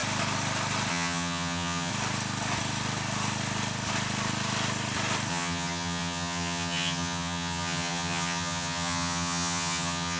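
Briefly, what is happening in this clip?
The small engine of a homemade CAD Digger backhoe runs steadily, driving its hydraulics as the boom and bucket dig a trench, with a few brief knocks from the bucket working in the soil.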